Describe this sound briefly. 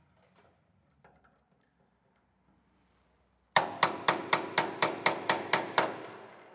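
Metal-on-metal hammering on a tool held against the sheet-steel cabinet of an old P&H arc welder, striking to free a stubborn cabinet screw. There is one ringing blow.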